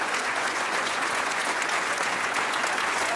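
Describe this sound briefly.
Large audience applauding steadily.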